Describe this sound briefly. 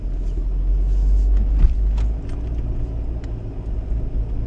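The 2.5 turbo diesel engine of a 1997 Jeep Cherokee XJ, heard from inside the cab as it is driven off-road through mud.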